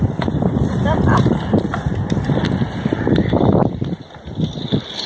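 Wind and handling rumble on a handheld camera microphone while riding a bicycle on a paved trail, with scattered clicks and rattles from the bike; the noise drops briefly about four and a half seconds in.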